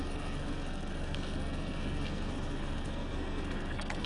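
Steady low rumble of a car heard from inside its cabin, with a few faint clicks about four seconds in.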